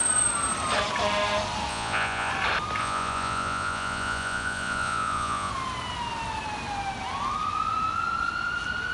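Fire truck siren on a 2016 Spartan Gladiator / Smeal ladder truck wailing: a tone that rises quickly and falls slowly, in cycles of about five seconds. About half a second in, a short blast of its air horn is heard.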